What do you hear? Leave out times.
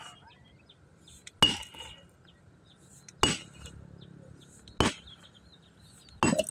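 A small sledgehammer strikes a large stone again and again, breaking it up. Each blow is a sharp metallic clink with a short ring.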